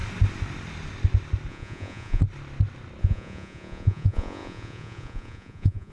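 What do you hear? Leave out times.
Onboard sound of a Kawasaki KX450F four-stroke single-cylinder motocross engine racing: revving up and down through the throttle in repeated surges.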